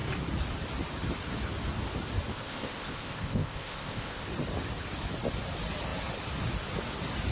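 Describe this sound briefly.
Continuous roar of surf and wind where lava pours into the sea and boils off as steam, with low rumbling and scattered thumps and wind buffeting the microphone.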